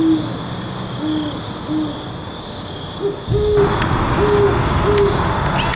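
An owl hooting: a series of short, low hoots in two phrases, the second phrase pitched a little higher, over a steady high tone. From about three and a half seconds in, a louder steady noise with scattered crackles takes over, and there is a sharp click near the end.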